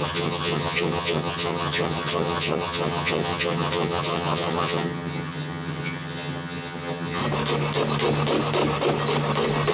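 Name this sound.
hand sanding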